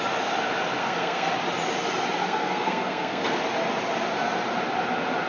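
São Paulo Metro train standing at the platform, running with a steady mechanical hum and faint whine. There are two short high hisses in the first two seconds, then a sharp click and a hiss a little past halfway as the car doors slide open.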